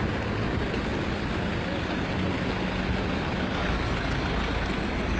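Steady street traffic noise, a low rumble of road vehicles running nearby.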